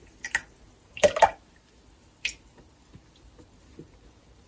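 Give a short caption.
Liquid oils poured from a plastic jug into a stainless steel pot of melted oils.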